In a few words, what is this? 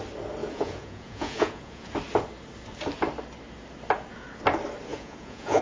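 spoon in pan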